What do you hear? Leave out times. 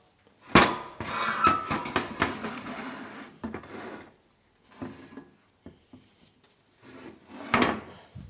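Irregular metal clanks and knocks, some of them ringing, with short scraping stretches in between, as a steel motorcycle frame and workshop tools are shifted about on a metal workbench and wooden blocks.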